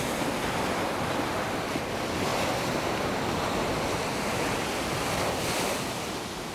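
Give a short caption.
Small waves breaking and washing up a sandy beach, mixed with wind buffeting the microphone.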